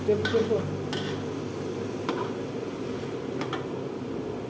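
Chicken curry pieces frying in a large steel kadai, with a spatula stirring and knocking against the pan a few times over a steady hiss.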